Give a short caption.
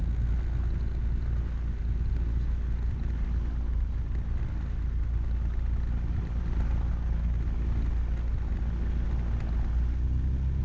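Single-engine light aircraft's piston engine and propeller running steadily, heard inside the cockpit.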